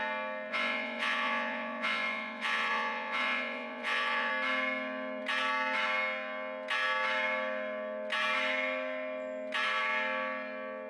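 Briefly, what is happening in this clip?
Church bells cast by the Gescher foundry, struck by hammer rather than swung.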